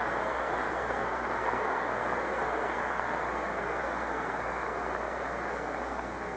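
Crowd noise in a gymnastics arena: a steady din that eases off slightly near the end, over a low mains hum from the old broadcast recording.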